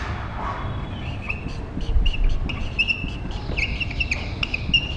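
Marker squeaking and tapping on a whiteboard as a word is written: a run of short, high squeaks and small taps from about a second in.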